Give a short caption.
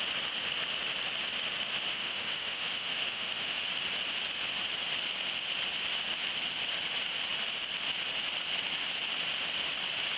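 River water pouring over a curved dam weir and churning into foaming rapids below: a loud, steady rush of falling water that never lets up.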